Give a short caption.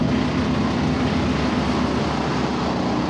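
Industrial wood chipper line running steadily: the chipper, rotating drum and belt conveyor make a continuous loud mechanical drone with a steady hum.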